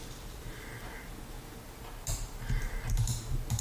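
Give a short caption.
Irregular clicks and taps from a computer mouse and keyboard, some in quick runs, with soft low thuds and a faint steady hum under them.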